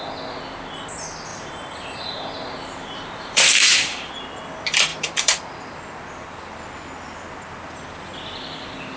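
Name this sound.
air rifle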